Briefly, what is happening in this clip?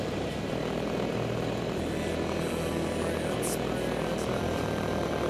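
Yamaha four-stroke single-cylinder dirt bike engine running under way on a dirt trail, heard close from a camera on the bike.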